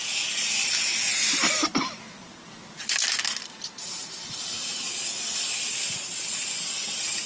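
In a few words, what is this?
spray paint can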